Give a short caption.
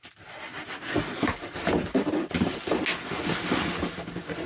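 A cardboard shipping box being handled and opened, with the plastic packing bag inside rustling and crinkling and scattered sharp clicks.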